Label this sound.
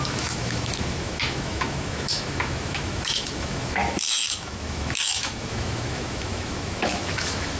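hand tools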